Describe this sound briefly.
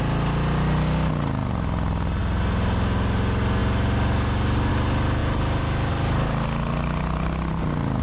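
Harley-Davidson Road Glide Special's V-twin engine running on the road.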